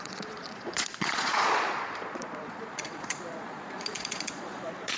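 Gunshots from other shooters on an outdoor range: two sharp cracks a little over half a second in, the second with a rolling echo, and a quick run of sharp reports near the end. Lighter clicks fall in between.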